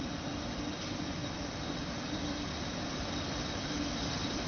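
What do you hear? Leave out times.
Electric locomotives hauling a train slowly into the station: a steady running noise of wheels on rail with a strong, constant hum, growing louder as the locomotives draw alongside the platform.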